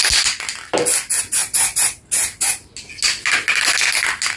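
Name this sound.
spray can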